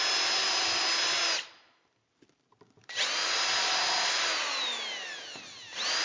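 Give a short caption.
Cordless drill spinning a self-centering Vix bit to pre-drill screw holes for T-track, in three short runs.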